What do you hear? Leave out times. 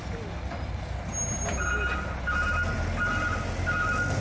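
Mack refuse truck's diesel engine running and revving up and down several times.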